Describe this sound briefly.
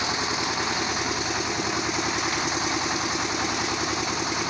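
A steady mechanical drone, like an engine running at an even speed, with no change in level or pitch.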